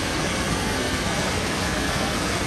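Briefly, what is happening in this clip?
Steady roar of the Rhine Falls, a large waterfall, heard as an even rushing of water.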